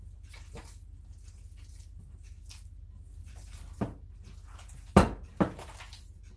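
Hands squishing and kneading raw ground-beef meatloaf mixture in a glass bowl: faint wet squelches throughout, then three sharp, louder sounds about four to six seconds in, the loudest a little past five seconds.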